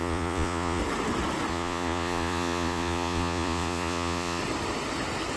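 Shallow river water rushing steadily over rocks and riffles.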